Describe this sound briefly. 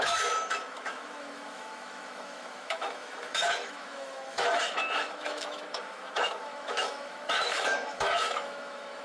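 Excavator engine running steadily while its hydraulic splitting cleaver drives into log rounds.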